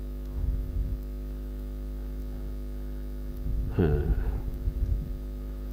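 Steady electrical mains hum in the sound system, with a short vocal sound with falling pitch about four seconds in.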